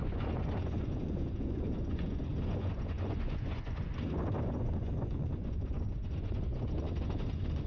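Strong wind buffeting the microphone on a sailboat in a building storm: a steady, dense rush, heaviest in the low rumble.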